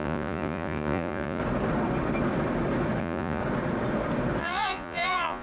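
Steady road and wind noise inside a moving car's cabin, which drops away sharply about four and a half seconds in. Near the end a person's voice makes two wavering, drawn-out sounds.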